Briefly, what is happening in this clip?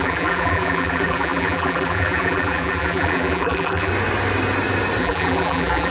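Southwestern Industries TRAK TRL CNC lathe's spindle running steadily with the chuck spinning: a steady mechanical whir from the headstock drive.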